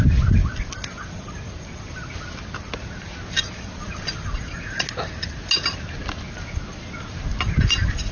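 Scattered light clicks and clinks of a plastic-bottle bird trap and a machete being handled on dry ground, with a dull thump at the start and a quick run of light taps, several a second, near the end.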